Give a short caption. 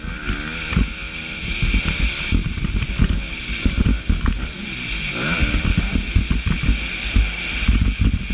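Suzuki motocross bike's engine revving hard and dropping off again and again through the race.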